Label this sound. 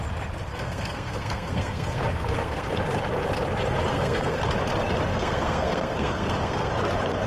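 steam train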